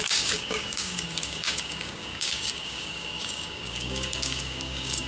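Clear blue slime squeezed and kneaded by hand, giving squelches and irregular sharp pops as trapped air is pressed out.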